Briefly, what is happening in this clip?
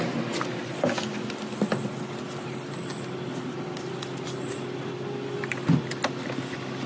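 Hands working potting soil and handling petunia plants in a container.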